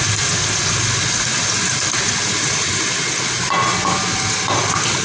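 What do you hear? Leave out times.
Eggplant slices frying in hot oil with a steady sizzle while a wooden spatula lifts them out.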